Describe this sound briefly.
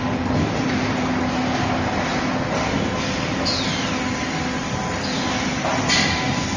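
Factory noise of a car-body spot-welding line: a steady hum under a constant mechanical din.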